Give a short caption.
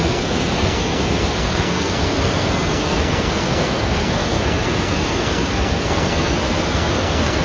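Iguazu Falls: the loud, steady rush of heavy falling water, unbroken throughout.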